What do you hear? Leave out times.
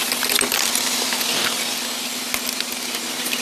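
Wiring harnesses and plastic connectors being handled under a car dashboard: irregular rustles, clicks and snaps of wire and plastic, over a steady faint hum.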